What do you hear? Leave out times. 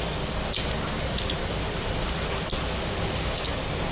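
Close-miked eating sounds: a person chewing fried dried fish (daing).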